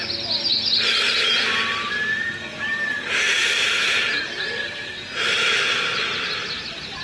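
Breathy hissing bursts about every two seconds, like heavy breathing close to the microphone, with birds chirping and whistling faintly between them.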